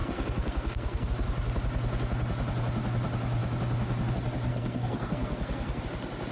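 1988 Codep Hugger ceiling fan running, its motor giving a steady hum with a fast, low, even pulsing under it; the uploader calls it a noisy motor. A brief low rumble right at the start, and a single click about half a second in.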